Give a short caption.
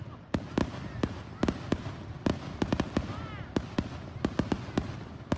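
Aerial fireworks display.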